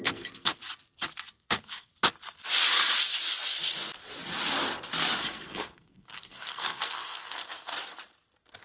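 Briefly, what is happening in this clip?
A shovel chopping into and tearing open a paper sack of concrete mix in a steel wheelbarrow, with sharp knocks of the blade.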